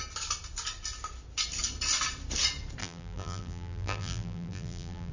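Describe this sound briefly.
Steel mason's trowel scraping and tapping across a wet cement floor while working white cement into veins for a burnt-cement finish.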